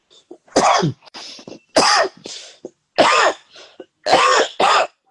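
A man coughing, a fit of five hard coughs about a second apart, the last two close together.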